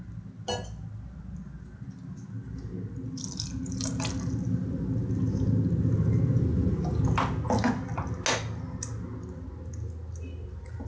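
Water poured into an aluminium pressure cooker pot of curry, splashing as it fills and growing louder midway. A few sharp metallic clinks come about two-thirds of the way through.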